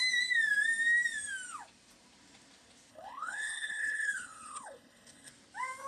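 Three long, high-pitched animal cries, each about two seconds long, with short gaps between them. Each one rises at the start, holds, then falls away; the third begins near the end.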